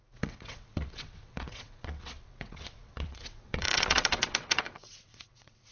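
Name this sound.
footsteps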